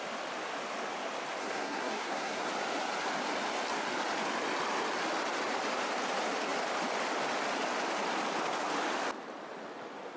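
The muddy Paria River rushing over rocks in a steady, even flow that grows slightly louder, then drops suddenly to a quieter rush near the end.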